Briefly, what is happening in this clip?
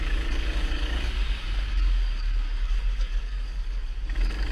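Kart engine heard from an onboard camera, revving up and down as the kart laps through corners, with wind buffeting the microphone.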